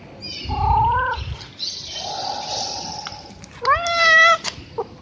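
Calico cat meowing twice: a short wavering meow about a second in, then a louder, longer meow that rises in pitch and holds, about four seconds in.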